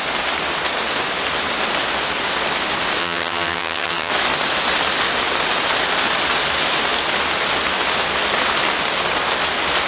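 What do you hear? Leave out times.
Steady hiss of heavy rain falling.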